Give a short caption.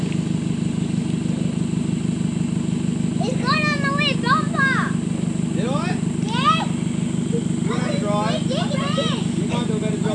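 Toyota Hilux engine revving up and down under load as the ute strains in a deep mud rut, its pitch rising and falling several times.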